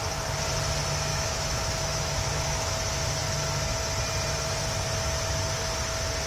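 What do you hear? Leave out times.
Airbus A320-200 jet engines running at low power as the airliner taxis: a steady drone with a low rumble and a held whining tone.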